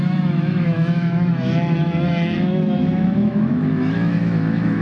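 Engines of several autocross touring cars racing on a dirt track, their pitch rising and falling with the throttle.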